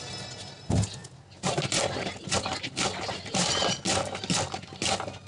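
Raw shredded cabbage, carrot and onion being tossed and squeezed by hand in a plastic bowl: irregular crisp rustling and crunching, with a knock about a second in.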